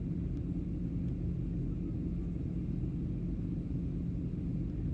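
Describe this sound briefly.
Steady cabin drone of an airliner in flight: a constant low rumble of engines and airflow with a steady low hum.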